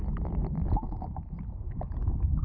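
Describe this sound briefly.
Fast mountain stream heard from underwater: a muffled, churning rush and gurgle of water tumbling over rocks, full of small clicks and crackles.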